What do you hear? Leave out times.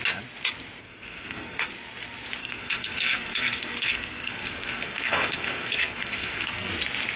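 Garlic and onion sizzling in hot oil in a metal wok, with a metal ladle scraping and clinking against the pan now and then as they are stirred.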